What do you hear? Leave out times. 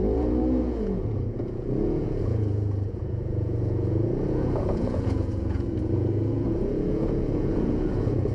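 Polaris RZR side-by-side's twin-cylinder engine revving hard on a hill climb, its pitch rising and falling again and again as the throttle is worked.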